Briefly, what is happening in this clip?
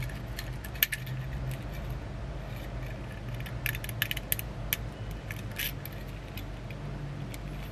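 Small metal clicks, taps and scrapes of a Zippo lighter insert and an aluminum fuel canister being handled.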